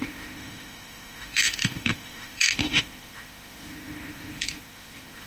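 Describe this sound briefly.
Small metal parts of the disassembled hair-cutting shears (pivot screw and washers) clicking and clinking against a small round metal tin as they are put into it. About ten sharp clicks, scattered.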